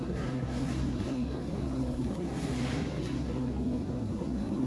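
Steady drone of the speedboat's engine towing a parasail, with wind noise on the microphone.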